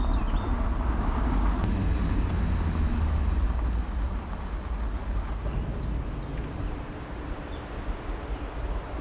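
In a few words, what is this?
bicycle riding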